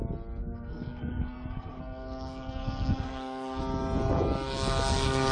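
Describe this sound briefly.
Engine and propeller of a 35% scale Sbach radio-controlled aerobatic plane droning steadily overhead.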